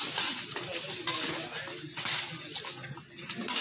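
Badminton rally: rackets striking the shuttlecock in several sharp hits a second or so apart, the loudest about halfway through.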